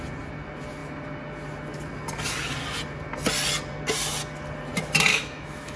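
A brush and plastic card sweeping metal powder across the build platform of a 3D metal printer's chamber: about four short swishing strokes starting about two seconds in, over the machine's low steady hum.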